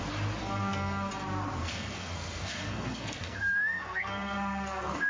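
Holstein dairy cows mooing, two long moos over the steady low running of a tractor engine. Two short, high, rising squeaks, just before the second moo and at its end, are the loudest sounds.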